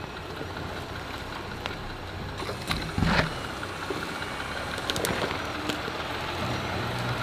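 Jeep Gladiator Rubicon's 3.6-litre V6 running at low speed as the truck crawls down a steep, rough slope. Sharp cracks break in about three seconds in and, loudest, near the end.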